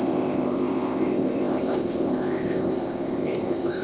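Racing powerboat engines droning steadily, an even hum of several tones that holds its pitch, over a steady hiss.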